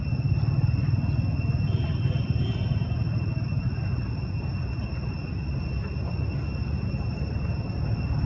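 Steady outdoor ambience: a constant high-pitched insect drone over a low, steady rumble, with no monkey calls.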